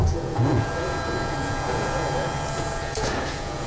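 Motorised pop-up TV lift in a cabinet running, a faint steady electric-motor whine as it raises the television.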